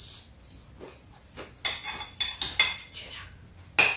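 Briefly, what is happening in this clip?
Metal fork clinking and scraping against a plate while cutting and picking up pieces of fish, in scattered sharp clinks.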